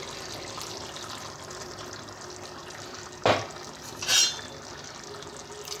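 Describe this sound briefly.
Chicken curry cooking in a wet gravy in a non-stick pan.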